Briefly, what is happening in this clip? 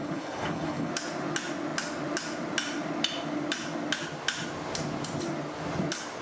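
Hand hammer striking a horseshoe held in tongs on an anvil face to straighten it: runs of sharp blows, some ringing briefly. A steady low drone runs underneath.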